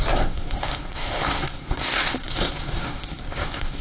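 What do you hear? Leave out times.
Gloved hands shaping whole wheat bread dough on a wooden board: the dough pressing, folding and slapping, with the crinkle of disposable plastic gloves, heard as a string of small irregular clicks and crackles.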